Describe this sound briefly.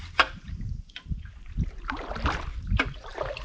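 Canoe paddles dipping and pulling through calm creek water, with splashing and dripping and a few sharp knocks.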